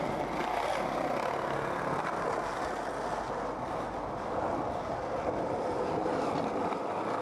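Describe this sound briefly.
Skateboard wheels rolling on a smooth hard floor with a steady rolling noise.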